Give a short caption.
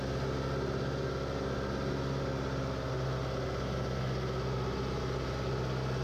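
Compact farm tractor's diesel engine running steadily under load while the wheels churn through flooded paddy mud and water.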